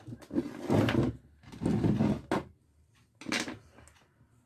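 Handling of an electrical cable and a length of copper wire on a tabletop: two rustling scrapes of about a second each, then a shorter one and a couple of sharp knocks near the end.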